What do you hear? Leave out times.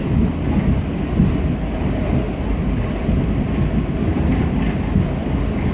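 R46 subway train running along the track, heard from inside the car: a steady low rumble with occasional clicks from the wheels over the rails.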